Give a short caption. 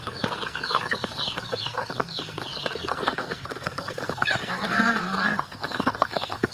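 A flock of Muscovy ducks and geese feeding together on rice: a dense, continuous chatter of rapid pecking and soft clucking calls.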